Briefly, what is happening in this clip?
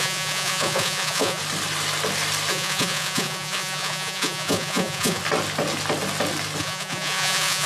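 Chicken with ginger-garlic paste and green chillies sizzling in hot oil in a karahi, being fried down (bhuna) over the flame. A wooden spatula stirs steadily, with many light scrapes and knocks against the pan.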